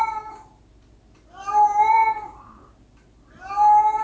Sound effects > Animals
ANMLCat-Samsung Galaxy Smartphone, CU Sad Meows Nicholas Judy TDC
A sad cat meowing.
cat, meow, Phone-recording, sad